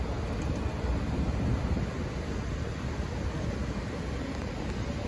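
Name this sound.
subway train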